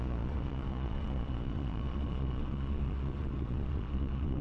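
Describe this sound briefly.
Steady wind and road noise from a vehicle travelling along a paved road, with its engine running underneath.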